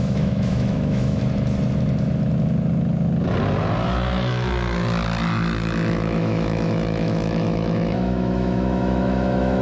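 Two Can-Am Outlander XMR ATVs with V-twin engines, a 1000 and an 850, running at the start line and then launching hard about three seconds in. The engine note rises sharply as they accelerate away.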